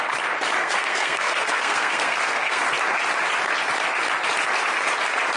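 Audience applauding steadily: many overlapping hand claps from a seated crowd.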